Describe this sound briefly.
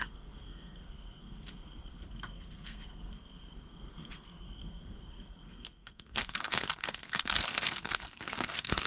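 Plastic food sachets crinkling and being torn open.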